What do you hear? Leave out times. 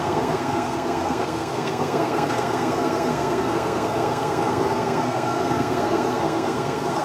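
Gas forge running with a steady rumbling rush.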